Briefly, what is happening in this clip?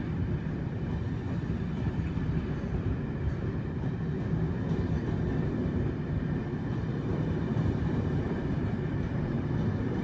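Rake of passenger coaches running past at speed, the steel wheels rumbling on the rails.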